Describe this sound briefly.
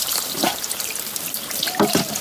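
Water trickling and pouring from a pipe into a steel bowl and spilling into a concrete trough, with hands sloshing as raw meat is rinsed.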